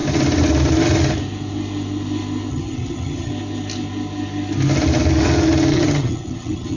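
Domestic sewing machine stitching in two short runs of about a second and a half each, a few seconds apart: machine-sewing a seam that joins skirt panels.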